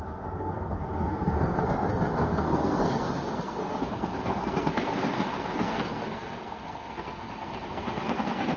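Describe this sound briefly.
Diesel-hauled Indian Railways express train passing at speed.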